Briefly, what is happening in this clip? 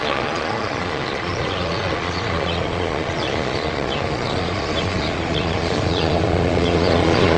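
Diesel engine of a Škoda ŠT 180 articulated tractor running as the tractor drives off, growing louder as it comes closer.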